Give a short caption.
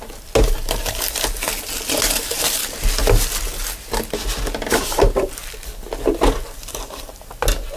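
Plastic shrink-wrap being torn and pulled off sealed Panini Immaculate card boxes, with the cardboard boxes and lids rubbing and sliding: a string of short scrapes, rustles and crinkles.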